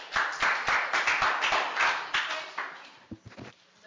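Audience applauding, dying away after about three seconds with a few last claps.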